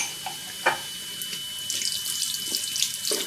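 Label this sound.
water tap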